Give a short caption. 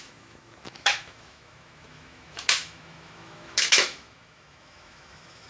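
An empty plastic water bottle crackling as it is handled.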